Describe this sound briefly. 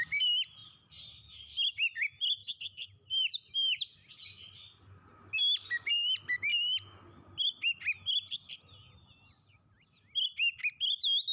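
Oriental magpie-robin singing in full voice.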